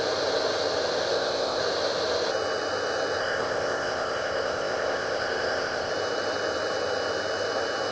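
Hot air gun blowing steadily while shrinking solder-seal wire connectors and heat-shrink tubing: an even rush of air with a faint high whine that drops a little in pitch about two and a half seconds in.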